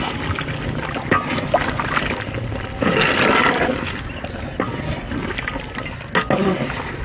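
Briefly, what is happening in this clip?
A ladle stirring chicken gravy thinned with freshly added water in a large aluminium cooking pot.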